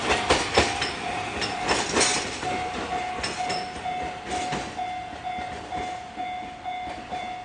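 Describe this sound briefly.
HB-E300 series hybrid train moving off and passing close by, its wheels clacking over rail joints and points.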